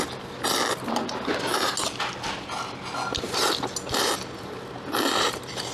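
Slurping of Pyongyang naengmyeon buckwheat noodles in cold broth: a series of short, wet slurps at an uneven pace, the loudest about four and a half seconds in, followed by chewing.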